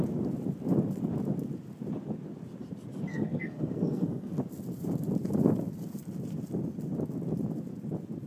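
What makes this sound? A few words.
goat hooves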